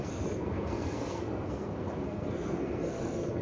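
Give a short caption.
Steady running noise inside an MTR M-Train carriage under way: a continuous rumble of wheels and running gear with a steady hum.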